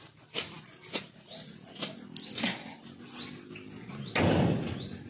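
A cricket chirping steadily at about five chirps a second, over repeated short snaps and knocks from weeding among the garden plants. Two much louder sudden crashes come near the end.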